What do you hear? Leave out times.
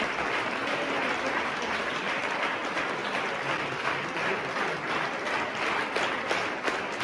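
Large audience applauding.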